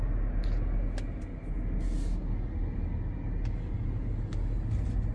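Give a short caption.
Steady low rumble heard inside the cabin of a Peugeot e-Partner electric van.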